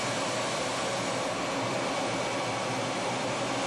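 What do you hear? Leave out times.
Steady, unbroken jet engine and rushing-air noise heard inside the cockpit of a Kfir fighter jet in flight.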